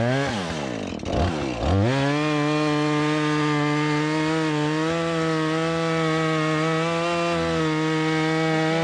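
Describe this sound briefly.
Two-stroke chainsaw cutting through logs at full throttle. The engine note drops as the throttle is released and rises again for the next cut.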